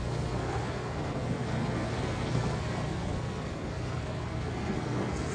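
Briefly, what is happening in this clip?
Boat engine running steadily, a low hum under wind and splashing water.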